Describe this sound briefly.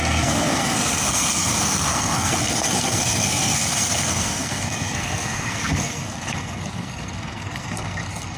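Farm tractor engine running while its hydraulic tipping trolley is raised and dumps its load.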